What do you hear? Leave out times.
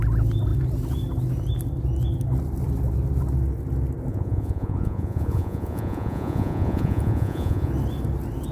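Guinea pigs chewing fresh vegetables and fruit: continuous crunching and small crackly clicks, with a few short high chirps through it.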